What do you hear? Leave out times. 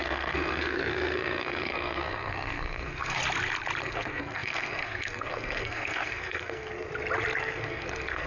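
Shallow seawater sloshing and splashing as hands work a mesh shrimp trap, over a steady hum.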